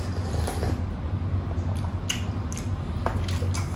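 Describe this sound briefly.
Close-up eating sounds of people eating with their hands: wet chewing, smacking and squelching, with many short sharp clicks scattered throughout, over a steady low hum.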